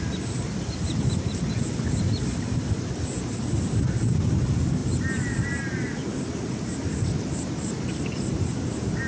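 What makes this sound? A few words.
bird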